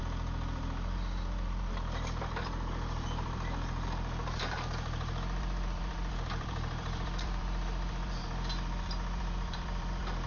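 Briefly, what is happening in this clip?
Small crawler excavator's diesel engine running steadily as its ripper tooth digs into rocky soil.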